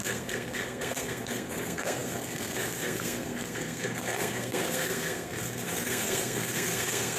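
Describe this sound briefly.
Plastic parcel wrapping rustling and crinkling as it is handled and opened, with a few sharper crackles, over a steady low hum.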